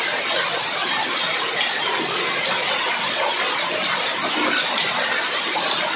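Heavy rain pouring steadily onto dense tree foliage, an even, unbroken hiss.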